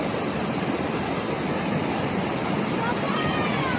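Shallow rocky mountain stream rushing over boulders in small rapids: a steady, even rush of water.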